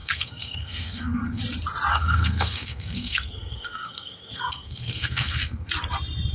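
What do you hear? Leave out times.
Close-up eating of Maggi instant noodles: noodles slurped off a fork, wet chewing and mouth clicks, in irregular bursts.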